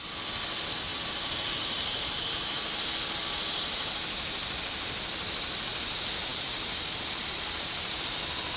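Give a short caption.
Belt grinder grinding the flat sides of a heavily rusted steel machete blade clamped in a sharpening jig.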